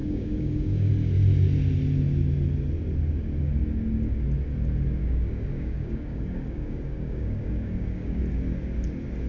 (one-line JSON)
{"title": "Střelecký ostrov, Prague - traffic in a rusty tube", "date": "2012-10-04 12:15:00", "description": "traffic on Most Legií bridge, heard from within a rusty tube on Střelecký ostrov island. recorded during the Sounds of Europe Radio Spaces workshop.\n(SD702, DPA4060)", "latitude": "50.08", "longitude": "14.41", "altitude": "191", "timezone": "Europe/Prague"}